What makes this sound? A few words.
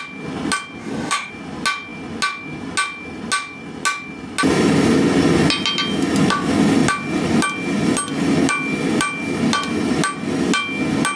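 hammer on anvil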